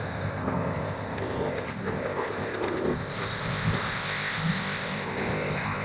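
Sea-Doo GTX personal watercraft running at speed, its engine note dipping and then climbing back up about midway, with a hiss of water spray loudest as it sweeps close by.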